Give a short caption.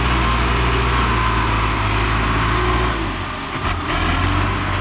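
Diesel engines of Belarus MTZ-820 tractors running under load as they work through deep mud.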